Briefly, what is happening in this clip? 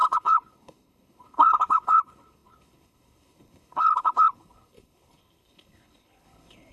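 Zebra dove (perkutut) cooing.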